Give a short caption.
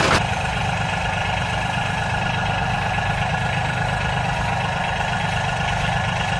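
Small DC electric motors running on a cardboard model combine harvester, a mechanical whine and rattle that starts suddenly.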